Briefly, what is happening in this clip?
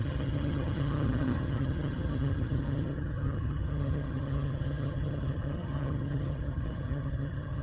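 Dirt bike engine running steadily under the rider's throttle, its pitch rising and falling briefly a few times.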